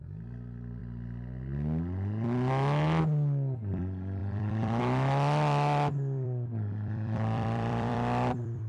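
Volkswagen GTI Mk7's turbocharged 2.0-litre four-cylinder through a Remus sport cat-back exhaust and APR catted downpipe, heard from the rear bumper under hard acceleration. The engine note climbs and then drops sharply at each upshift, about three times.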